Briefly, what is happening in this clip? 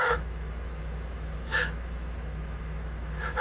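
A person's sneezing fit brought on by sniffing pepper or spice.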